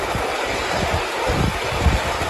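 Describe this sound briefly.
A Gauge 1 model train rolls past, with its wheels running on the track in a steady rolling rattle.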